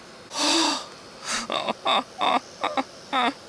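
A man's voice: a breathy sigh or exhale a little over half a second in, then a string of short wordless vocal sounds, about three or four a second.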